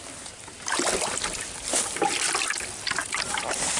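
A crappie dropped into a plastic bucket of water: a splash about a second in, then a few shorter splashes and sloshes as the water and fish settle.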